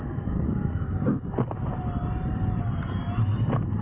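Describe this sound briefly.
Flite Ultra eFoil in flight.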